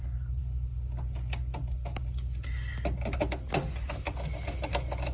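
Small clicks and scrapes of a screwdriver and wires at a boiler's plastic wiring terminal block as a terminal screw is done up, the sharpest click about three and a half seconds in, over a steady low hum.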